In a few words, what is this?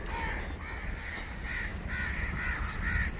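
crow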